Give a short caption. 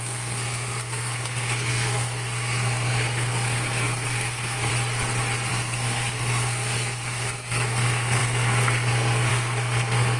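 Chopped chorizo sizzling and crackling in olive oil in a nonstick frying pan, stirred now and then with a spatula.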